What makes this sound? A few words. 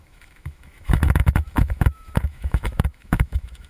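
hang glider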